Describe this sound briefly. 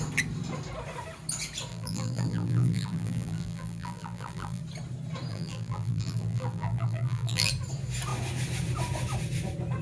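Lovebird chirping: short, sharp high calls scattered through, with bursts of fainter chatter, over a steady low hum that runs throughout.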